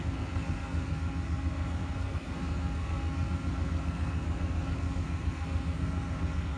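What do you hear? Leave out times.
Car engine idling steadily, a low, fast, even pulse that does not change.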